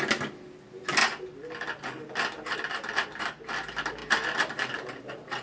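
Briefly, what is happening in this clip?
Irregular plastic clicks, taps and rattles from a Kale concealed-cistern fill valve being handled and worked on by hand.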